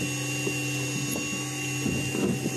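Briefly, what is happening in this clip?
Electric fishing reel's motor whining steadily as it winds line in under load, hauling a fish up from the bottom.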